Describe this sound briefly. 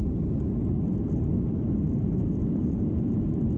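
Jet airliner cabin noise while taxiing after landing: a steady low rumble of the engines and airflow.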